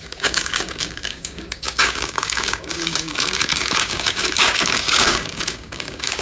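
Foil wrapper of a 2019-20 Panini Illusions basketball card pack being torn open and crinkled by hand: dense, irregular crackling crinkles throughout, loudest in the second half as the wrapper is pulled off the cards.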